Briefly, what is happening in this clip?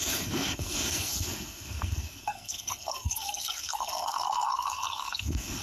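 Liquid poured from a vacuum flask into a mug.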